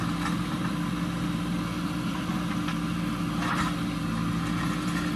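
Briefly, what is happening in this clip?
JCB 3DX backhoe loader's diesel engine running steadily as the backhoe digs, with a handful of short knocks from the bucket striking broken concrete.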